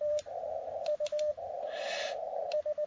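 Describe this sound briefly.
Morse code (CW) from a portable amateur radio transceiver: a single tone at about 600 Hz keyed on and off in quick dots and dashes, with hiss in the same narrow pitch range between characters and scattered short clicks.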